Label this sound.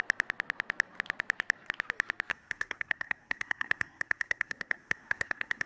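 keyboard click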